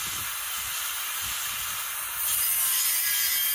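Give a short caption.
Angle grinder with an abrasive cutting wheel spinning up and cutting through thick metal plate.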